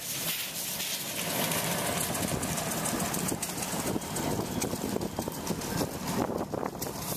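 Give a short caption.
Narrow-gauge steam locomotive working close by, hissing steam from its cylinder cocks in a loud, steady rush.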